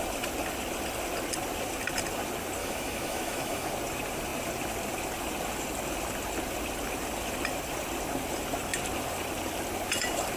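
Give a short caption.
Creek water running with a steady rushing sound, with a few sharp clicks scattered through it.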